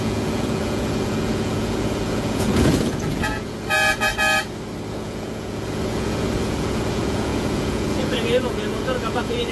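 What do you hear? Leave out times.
Mercedes-Benz truck's diesel engine pulling steadily up a grade in fourth gear high range, heard from inside the cab.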